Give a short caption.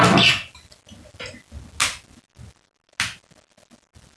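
Plastic K'nex rods and connectors clicking and rattling as hands handle and fit pieces on a model.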